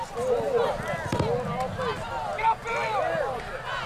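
Football crowd in the stands calling and shouting, many voices overlapping, with a single sharp knock about one and a half seconds in.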